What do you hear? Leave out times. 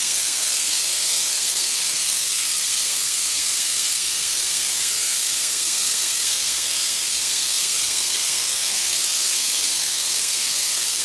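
Gas hand torch flame hissing steadily as it heats glass on a glass lathe, warming a joint for a glass-to-glass seal.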